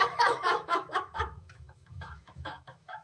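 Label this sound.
laughter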